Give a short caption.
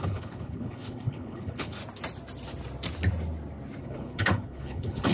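Scattered light knocks and clicks of softwood door-lining timbers being handled and set in place on trestles.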